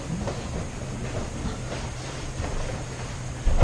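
Steady low hum of room noise with faint shuffling. Near the end comes a single short, louder thump from a pair working a bear-hug escape.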